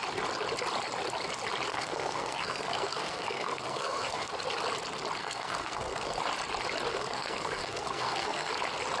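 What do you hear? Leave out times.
Shallow rocky stream running over and around rocks, a steady, even trickle and babble of water.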